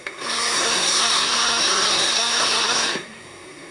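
A drag of about three seconds on a Vaporesso Switcher box mod fitted with an Aspire coil head: a steady hiss of air drawn through the firing atomizer, starting about half a second in and cutting off sharply.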